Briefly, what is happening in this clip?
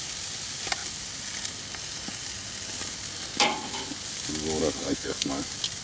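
Marinated turkey pieces sizzling on the grate of a gas kettle grill at full heat: a steady hiss, with metal tongs clicking against the grate several times as the pieces are turned.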